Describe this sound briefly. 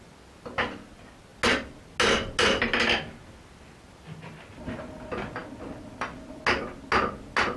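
Blacksmith's hand hammer striking a hot steel axe head on an anvil. A few scattered blows come first.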